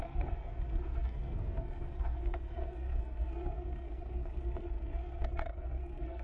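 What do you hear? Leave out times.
Mountain bike rolling fast along a dirt forest trail, picked up by a handlebar-mounted camera: steady low wind rumble and tyre noise, with a few sharp knocks from the bike over bumps.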